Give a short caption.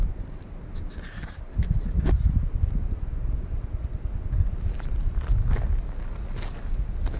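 Wind buffeting a handheld camera's microphone, a steady low rumble, with a few scattered clicks and crunches as the camera is moved low over gravel and dry grass.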